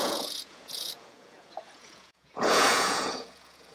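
Humpback whales blowing at the surface: a loud, breathy whoosh of exhalation at the start that fades within about half a second, then another blow about two and a half seconds in that lasts about a second.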